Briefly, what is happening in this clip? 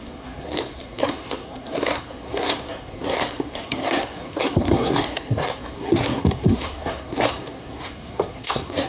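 Close-up chewing of crunchy raw vegetables.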